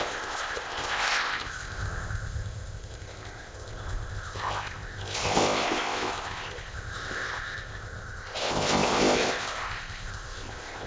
Cayeux-sur-Mer, France - The sea at Pointe du Hourdel
Sound of the sea, with waves lapping on the gravels, at pointe du Hourdel, a place where a lot of seals are sleeping.